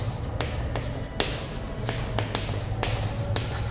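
Chalk writing on a chalkboard: faint, irregular taps and scratches of the chalk stick as a word is written.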